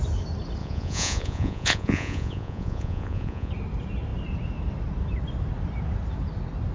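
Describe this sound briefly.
Spinning rod being cast.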